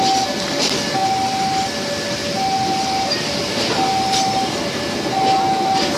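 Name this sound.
level crossing alarm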